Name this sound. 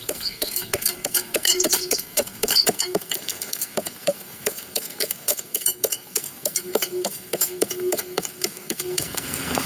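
axe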